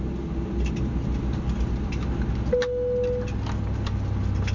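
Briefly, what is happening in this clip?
Cabin noise of a Boeing 737-800 taxiing after landing: a steady low rumble from its CFM56 engines at taxi power.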